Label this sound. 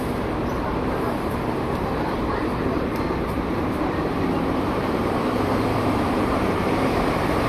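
vehicle horn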